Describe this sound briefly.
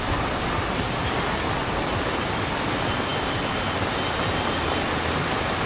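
Torrential rain falling steadily: a dense, even hiss of rain on surfaces.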